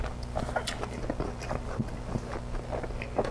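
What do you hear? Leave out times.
Close-miked chewing and biting of curry-soaked naan.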